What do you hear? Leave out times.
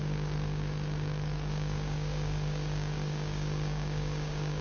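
Steady low electrical hum with a faint hiss and nothing else: the tape noise of a silent 8mm film transfer.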